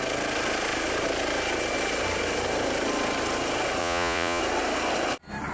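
Helicopter rotor sound for a toy helicopter: a steady, dense rotor noise with a thin high whine over it, which cuts off abruptly about five seconds in. A few lighter clicks follow.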